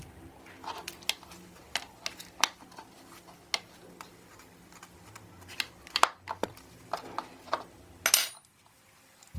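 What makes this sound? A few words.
spoon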